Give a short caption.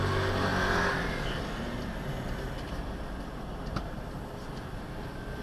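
A car driving on a city street, heard from inside the cabin through a dash cam: steady road and engine noise.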